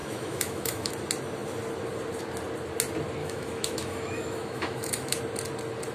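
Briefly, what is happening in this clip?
A pet rat gnawing and crunching a small piece of food close to the microphone: irregular sharp crunching clicks, sometimes several in quick succession, over a steady low hum.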